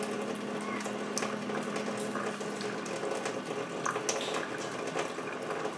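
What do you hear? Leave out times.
Tap water running steadily in a thin stream from a kitchen faucet into a stainless steel sink, with scattered soft clicks as a cat laps at the stream.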